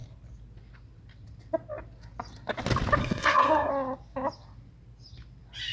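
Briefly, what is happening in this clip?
Chickens clucking and calling.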